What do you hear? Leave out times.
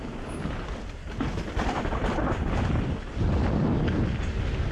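Wind rumbling on the microphone of a camera riding with a downhill mountain bike, under the clatter of the bike over rough, wet trail.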